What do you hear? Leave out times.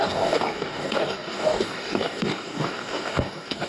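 Footsteps of a person walking across dry dirt and grass, irregular crunching steps at an unhurried pace.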